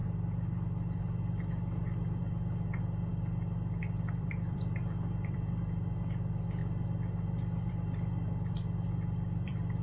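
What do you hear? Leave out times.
Cat licking paste from a squeeze-tube treat: small, scattered, wet clicks of its tongue, over a steady low hum.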